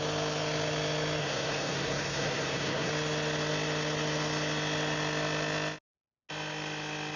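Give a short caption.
Two-stroke petrol cut-off saw held at full throttle, its abrasive disc grinding through a steel rail: a steady high engine note under a loud, harsh hissing grind. The disc is a freshly fitted larger one, because the worn-down disc could not cut through.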